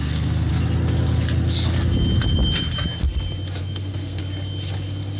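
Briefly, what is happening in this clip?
SUV engine idling steadily, with scattered knocks and clunks.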